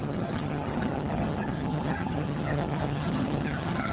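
Steady outdoor street noise, mostly a low rumble of road traffic, with a few faint short chirps about halfway through and again near the end.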